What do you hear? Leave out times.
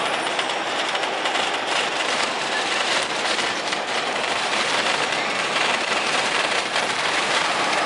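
Cummins ISL8.9e diesel engine of an Alexander Dennis Enviro500 double-decker bus running under way, heard from inside the bus over steady road noise and body rattle.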